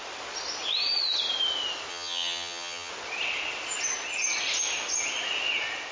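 Birds calling and chirping over a steady hiss of outdoor ambience. About half a second in, one call rises and then slides down, and a run of short high chirps follows in the second half.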